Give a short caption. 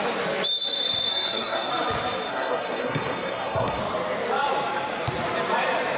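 Basketball bouncing and dribbling on an indoor court floor during a pickup game, with repeated knocks of the ball and players' feet in a large hall.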